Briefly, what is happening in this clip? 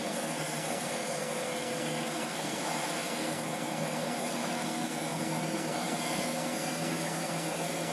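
Bell 206 JetRanger helicopter running on the ground with its rotor turning, its Allison 250 turboshaft giving a steady high whine over a continuous engine and rotor drone. The sound holds steady.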